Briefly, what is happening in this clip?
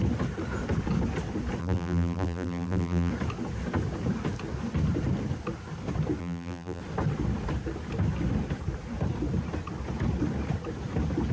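Pedal boat under way on the water: a loud, uneven low rumble of water noise and wind buffeting the microphone.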